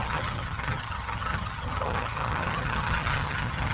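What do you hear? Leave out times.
Tractor with a hydraulic sugarcane grab loader, its engine running steadily while the grab works the cane.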